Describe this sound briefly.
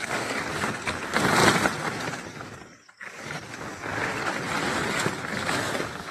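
Coffee-plant leaves rustling and brushing against the handheld camera as it is pushed through the foliage.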